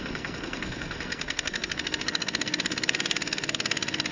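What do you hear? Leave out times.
Single-cylinder diesel engines of Kubota RT120 power tillers running hard under load, pulling trailers of rice sacks through deep mud.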